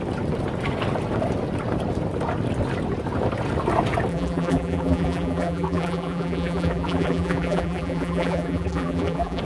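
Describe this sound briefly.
Lake water lapping gently at the shore.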